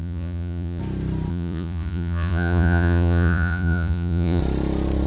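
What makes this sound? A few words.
motorcycle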